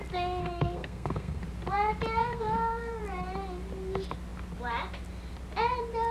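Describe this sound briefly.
A young girl singing in short phrases with long held notes, in three bursts with pauses between them.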